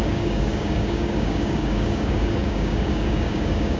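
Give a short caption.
Scania N280UD compressed-biogas bus heard from inside while running, with a steady engine and road rumble.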